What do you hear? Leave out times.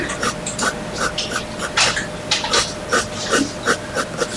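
Fineliner pen scratching short hatching strokes on sketchbook paper: a quick, irregular run of faint scratches.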